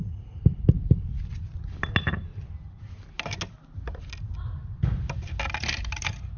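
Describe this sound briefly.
Steel trowel working mortar into the joint under a sandstone coping stone: scraping.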